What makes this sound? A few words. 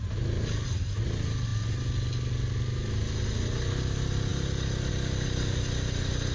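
ATV engine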